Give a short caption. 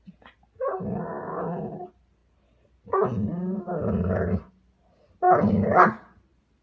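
Golden retriever puppy barking and growling in spells.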